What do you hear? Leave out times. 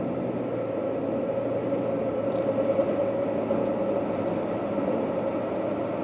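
Road noise of a moving car heard from inside: a steady drone of tyres and engine.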